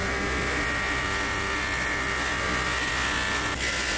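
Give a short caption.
Electric buffing wheel running while the kerosene stove's perforated metal burner cap is held against it for polishing: a steady motor hum with a hissing, buzzing rub.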